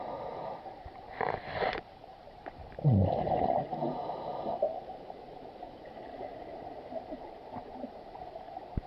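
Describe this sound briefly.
Scuba diver breathing through a regulator underwater: a quieter inhale with a faint whistle.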